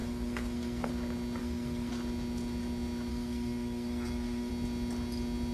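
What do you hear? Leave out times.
Steady electrical mains hum, with faint, irregular ticks.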